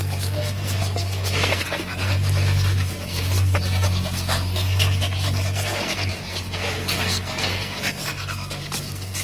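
Rottweiler puppies panting and scuffling as they play and mouth a person's hand, with a few short clicks, over a steady low hum.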